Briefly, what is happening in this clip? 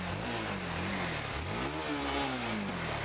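Hero Xpulse 200's single-cylinder engine revving as the dirt bike rides a rough track.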